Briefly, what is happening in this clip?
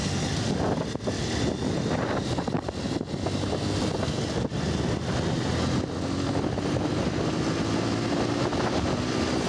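Heavy wind rushing over a helmet-mounted microphone on a moving motorcycle, with the engine running underneath.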